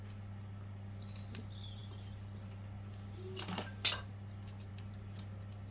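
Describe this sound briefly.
Metal pieces clinking and knocking against each other now and then over a steady low hum.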